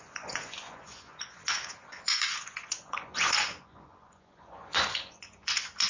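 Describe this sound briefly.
Small metal parts of a blowtorch valve handled and fitted together by hand: a needle-valve spindle going into its brass valve body, giving scattered light clicks and scrapes at irregular intervals.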